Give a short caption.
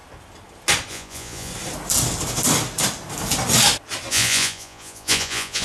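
A large cardboard shipping box being cut open and handled.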